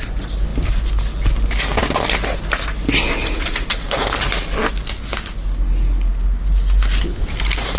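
Folded paper instruction leaflets being unfolded and handled: paper rustling and crinkling in short, irregular rustles.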